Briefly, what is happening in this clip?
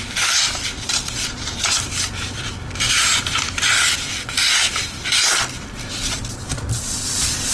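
Knife blade slicing through sheets of paper: a series of short slicing strokes in quick runs with brief pauses between them. This is a paper-cutting test of the edge's sharpness.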